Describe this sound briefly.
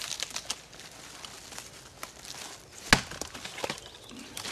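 A branch being broken off a tree by hand: twigs crackling and leaves rustling.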